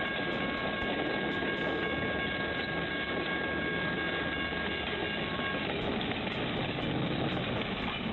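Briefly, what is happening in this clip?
Southern Pacific GS-4 steam locomotive No. 4449 and its passenger cars running past at speed: a steady rushing rumble of the passing train.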